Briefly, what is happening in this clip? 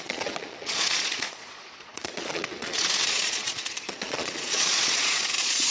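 Fireworks going off.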